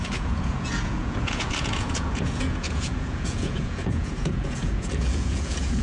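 Hydraulic floor jack being pumped up under load to lift an exhaust system, with irregular clicks and clanks from the handle strokes and a few short squeaks that drop quickly in pitch.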